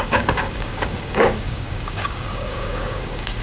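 Small taps and clicks of a wooden stir stick against the epoxy cup and the rocket's taped body tube as epoxy is scooped out and laid along a fin joint. A quick run of taps comes at the start, one louder click about a second in, and a couple more near the end.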